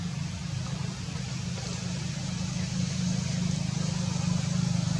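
An engine running steadily, a low hum with a fast even flutter.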